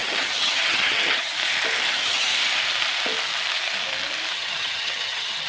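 Young jackfruit curry sizzling steadily in an iron kadai. A metal spatula stirs it, scraping against the pan a few times in the first half.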